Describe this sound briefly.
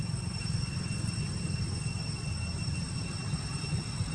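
Steady outdoor background noise: a low rumble under a thin, steady high whine.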